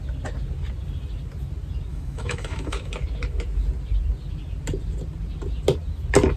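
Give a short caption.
Scattered plastic clicks and knocks as the lid and flip-up straw spout are fitted and screwed onto a one-gallon plastic water bottle, over a low background rumble.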